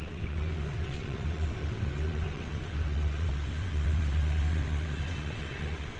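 Low, uneven outdoor rumble.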